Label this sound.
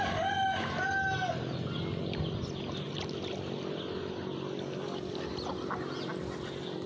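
rooster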